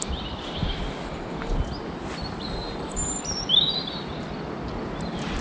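Birds calling with a few short chirps, most of them about two and a half to three and a half seconds in, over steady outdoor background noise.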